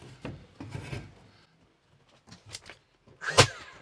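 A cut wooden board being worked into place between wooden framing studs: wood scraping and rubbing on wood with small knocks, then one sharp knock near the end.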